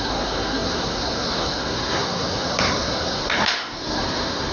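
A few light clacks and clicks as a long wooden straight edge is moved and set down on a concrete floor and a pencil and tape measure are picked up, over a steady background hiss. The two sharpest clacks come close together about three and a half seconds in.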